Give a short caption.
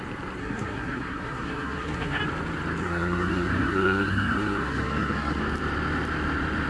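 Motorcycle engine running while riding, its pitch climbing under acceleration and dropping back at gear changes several times, over steady wind and road noise.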